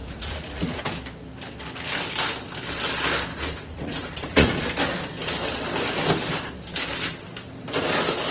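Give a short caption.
Plastic food bags and containers being handled and set down, crinkling and rustling, with a few sharp clicks and knocks.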